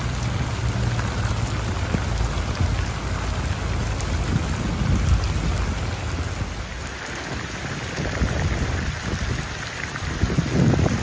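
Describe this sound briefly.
Heavy rain falling on a flooded street: a steady hiss of drops pattering on standing water and wet pavement.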